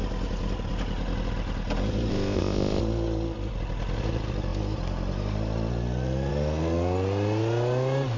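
Kawasaki Ninja sport bike engine idling, then pulling away and accelerating hard, its note rising through the gears with a shift about three and a half seconds in and another near the end.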